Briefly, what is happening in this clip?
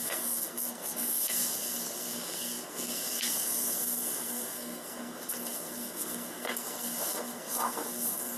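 A hand rubbing and smoothing the paper pages of a hardcover book, a soft steady brushing broken by a few short crisp paper crackles as pages are turned.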